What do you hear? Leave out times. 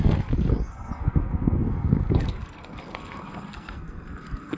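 Water splashing and sloshing beside a kayak as a hooked crappie is reeled to the surface and brought aboard.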